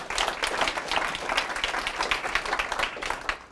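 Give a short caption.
Audience applauding.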